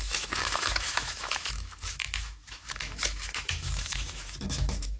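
A sheet of paper rustling and crinkling as it is folded into a paper airplane and its creases are pressed down by hand, with low thumps of hands on the table, the loudest about five seconds in.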